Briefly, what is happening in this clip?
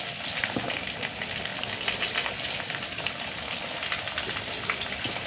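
Steady crackling sizzle: a dense run of fine ticks over a hiss, unchanging throughout.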